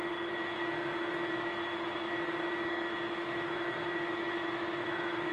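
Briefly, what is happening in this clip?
Vertical milling machine running steadily while a small drill bores into the edge of a metal disc, with a steady hiss from the mist-coolant nozzle at the bit.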